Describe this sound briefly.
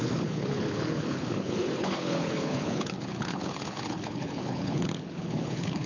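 Many motorcycle engines running together at idle, a steady low mass of sound, with a crowd's voices talking and calling out over it.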